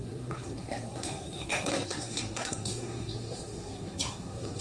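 Dog eating and licking the last food from a bowl, its teeth and tongue knocking the bowl in a quick cluster of clicks about two seconds in, then only a few faint clicks of chewing.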